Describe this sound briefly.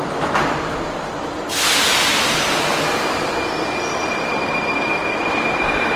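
Prague metro line B train running.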